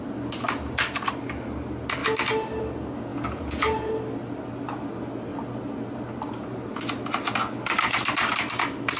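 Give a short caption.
Key presses on a Nox NX-K1 mechanical keyboard: a few clicks early on, two of them with a brief ringing tone.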